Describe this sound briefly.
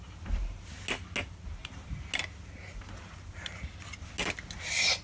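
Several sharp plastic clacks as toy kitchen pieces (pot, pan lid, play food) are handled and knocked together.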